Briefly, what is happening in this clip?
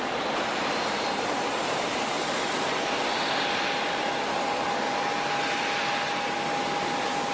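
Jet airliner engines running steadily: an even rushing noise with a single held whine through it.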